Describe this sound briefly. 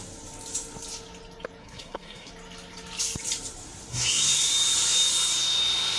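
Sensor faucet of an M7 railcar restroom sink running, with a few light clicks.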